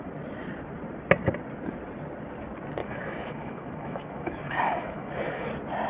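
Rice and dal being mixed by hand on a steel plate: soft wet squishing in patches through the second half. A sharp metal clack about a second in, as the small steel bowl is set down.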